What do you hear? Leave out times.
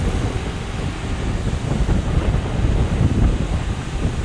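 Wind buffeting the microphone: a loud, gusty rumble with a steady hiss over it.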